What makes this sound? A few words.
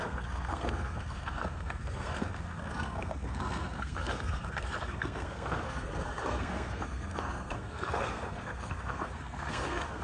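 water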